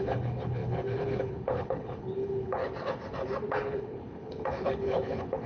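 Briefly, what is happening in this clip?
Chalk writing on a blackboard.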